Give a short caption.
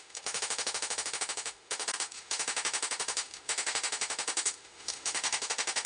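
Hammer blows on a thin steel plate strip held over a vise, bending a railway wheel flange ring into a shallow cone. A few separate strikes come first.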